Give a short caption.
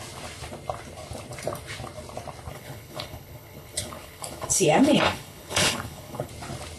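Stockpot of broth simmering, a low steady bubbling with scattered small pops and clicks.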